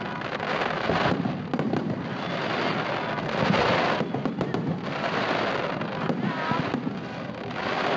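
Aerial fireworks shells bursting in quick succession: about a dozen sharp bangs in clusters, the loudest about three and a half seconds in, over a dense crackling from the many small bursting stars.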